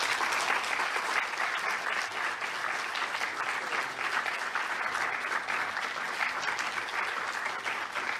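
Lecture audience applauding at the close of a talk: dense, steady clapping from many people.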